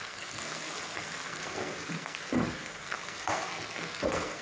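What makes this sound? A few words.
frying food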